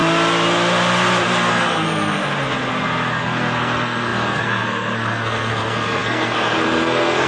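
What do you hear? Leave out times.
Porsche 996 Cup car's flat-six engine heard from inside the cockpit at racing speed. Its pitch climbs and drops again several times as it accelerates through the gears and lifts for corners.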